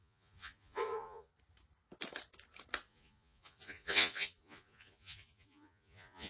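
A deck of tarot cards being shuffled and handled: irregular papery rustles and snaps, the loudest about four seconds in.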